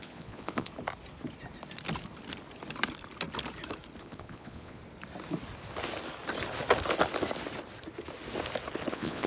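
Irregular clicks, taps and rustling of hands and fishing pliers working a jig free from a landed inada (young yellowtail) in a landing net, with several sharper knocks.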